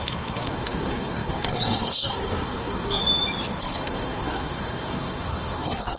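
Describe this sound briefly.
Small songbirds calling.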